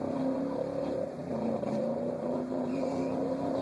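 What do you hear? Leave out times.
Chevy Blazer engine revving in repeated rising surges as it labours through deep, sticky creek mud and water.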